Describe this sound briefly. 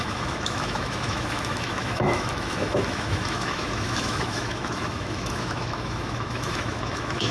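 Chopped meat sizzling and simmering in its juices in a skillet while a wooden spatula stirs it, with a few sharp knocks of the spatula against the pan.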